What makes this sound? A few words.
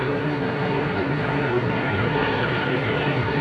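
aircraft engine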